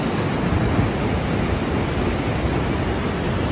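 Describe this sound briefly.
Whitewater rapids of the Teesta River rushing steadily over boulders, a constant roar of water.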